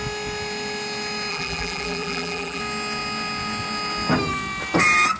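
Electric hydraulic pump unit of a retrofit kit running to power a converted trailer jack: a steady motor whine. Near the end the pitch drops, a short louder burst of noise follows, and it cuts off.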